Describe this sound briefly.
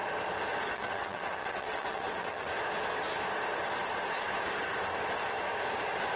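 Passenger train running at speed, heard from inside the carriage: a loud, even rush of running noise with a faint steady tone through it.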